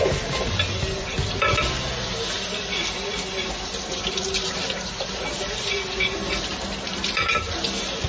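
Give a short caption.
Hand-washing dishes at a kitchen sink: water running from the tap, with repeated knocks and clinks of dishes and glassware against the sink, most of them in the first two-thirds.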